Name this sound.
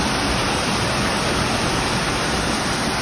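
weir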